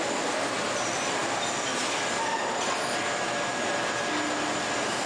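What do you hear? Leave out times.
Running machinery on a CRT television production line, including an overhead chain conveyor: a loud, steady clatter and hiss with scattered short squeaks.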